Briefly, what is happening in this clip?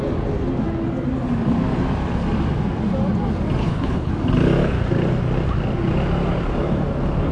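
Busy pedestrian shopping-street ambience.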